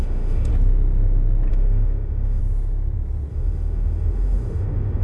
Soundscapes > Urban
Car turning on and start driving
The sound of a car which is turned on and then starts driving. It is an Audi A4 and it produces this low-frequency mellow sounds that can be used similar to some kind of fat noise.
parking, car, motor, keys